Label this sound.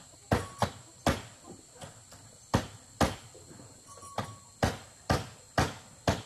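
hammering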